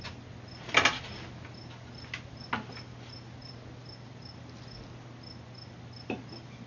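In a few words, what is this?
cricket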